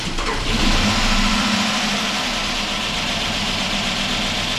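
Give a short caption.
First start of a 2005 Chrysler 300C's freshly repaired 5.7 HEMI V8 after a few faint clicks.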